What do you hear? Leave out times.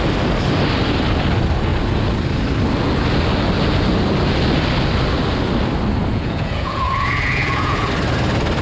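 Racing vehicles' engines running and revving, their pitch rising and falling as they pass, over a steady din of engine noise.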